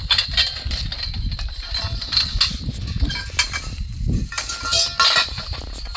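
Bundle of plastic tent poles knocking and clattering as they are gathered up, over a steady low rumble. A brief animal bleat comes about four and a half seconds in.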